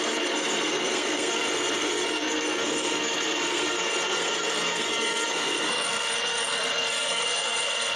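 Metal lathe running under power while its tool takes a cut along a bar, following a copy template and peeling off a long curling chip. The sound is a steady hiss with a steady high whine over it.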